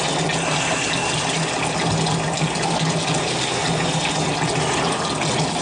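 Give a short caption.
Water running steadily from a wall tap into a filled birth pool, pouring into the water.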